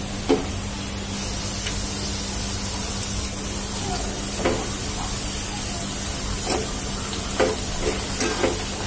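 Pieces of sweetened wheat-flour dough frying in hot ghee in a kadai, a steady sizzling hiss, with a few short clinks of a metal utensil against the pan, most of them in the second half.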